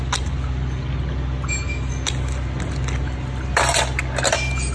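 A steady low hum runs under a few sharp clicks and taps of pedicure tools being handled, with the loudest cluster about three to four seconds in.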